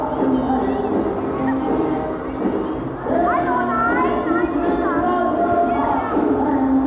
Weird sounds and a scream: School film show
Standing outside the school hall where a film is being shown
Berlin, Germany, 1 November, 17:21